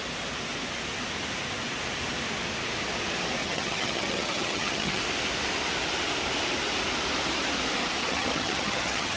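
Waterfall rushing over rocks: a steady, even noise of falling water that grows slightly louder over the first few seconds.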